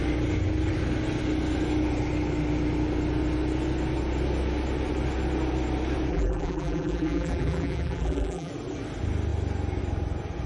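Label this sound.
motor scooter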